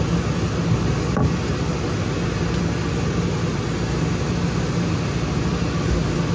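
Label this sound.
knock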